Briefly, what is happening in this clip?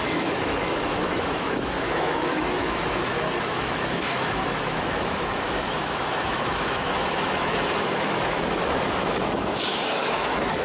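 Highway traffic noise, a loud steady rush with some engine drone, as a heavy-haul truck and the cars around it pass.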